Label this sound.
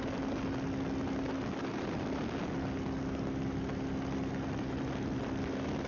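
airplane engine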